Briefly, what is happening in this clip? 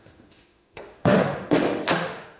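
A hockey puck bounced and batted on the blade of a hockey stick: clusters of sharp taps, several in quick succession, with short pauses between tries. Each tap rings out in a large, hard-floored room.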